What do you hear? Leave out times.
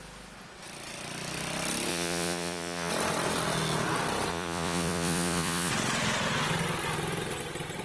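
A 100cc Chinese ATV engine idling steadily.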